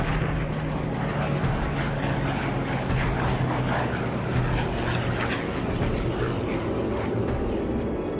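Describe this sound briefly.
Engines of WWII propeller-driven fighter and bomber aircraft droning through a dogfight, their pitch shifting as they pass.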